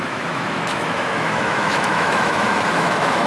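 A car passing on the street: road noise that slowly swells over a few seconds and is loudest near the end.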